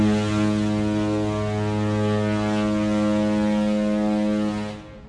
Ship Horn - Fog Horn - Cruise Ship Grand Princess
Recorded: February 2022
Location: Grand Princess (Cruise Ship)
Content: Fog horn during late night fog
boat, field-recording, fog, fog-horn, foghorn, harbor, horn, lighthouse, ship, storm, weather